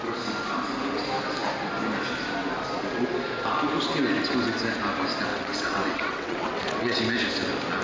National Museum, last visit
last day of the exhibitions in the old building of the national museum before 5 years of closing due to the general reconstruction